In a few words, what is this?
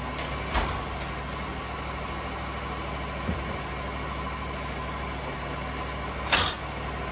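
log handling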